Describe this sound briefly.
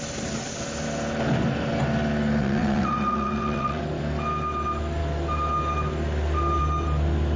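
John Deere skid steer's diesel engine running and working as the loader climbs a steel ramp with a bucket of cob corn, its engine note shifting a couple of times.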